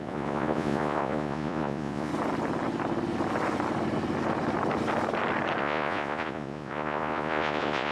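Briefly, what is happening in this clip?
Motorcycle engine running under way, its note climbing slowly as the bike gathers speed.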